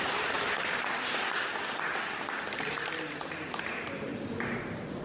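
Audience applauding, the clapping thinning out in the second half.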